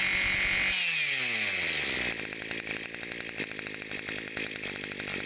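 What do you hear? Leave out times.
Maruyama 20 cc two-stroke brush cutter engine revved up to full throttle and held there.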